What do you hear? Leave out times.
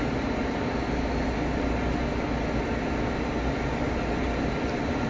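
Steady mechanical hum of a commercial kitchen's ventilation fans, a low drone with a higher hum over it, unchanging in level.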